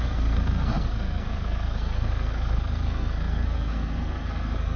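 Mahindra Thar's engine running steadily as the 4x4 moves slowly through soft sand on an off-road slope.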